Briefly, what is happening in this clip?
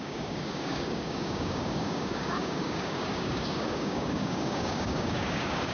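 Ocean surf breaking and washing up a sandy beach, with wind buffeting the microphone.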